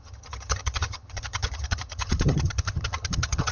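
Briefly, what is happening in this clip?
Mourning dove fledgling flapping its wings hard right at the microphone.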